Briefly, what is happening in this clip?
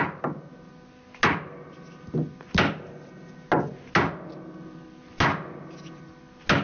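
Wooden mallet striking a wooden sailboat toe rail on a workbench.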